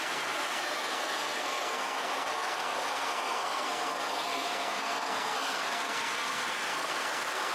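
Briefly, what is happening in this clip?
Handheld soldering torch burning with a steady hiss, heating a copper pipe joint while solder is run into it.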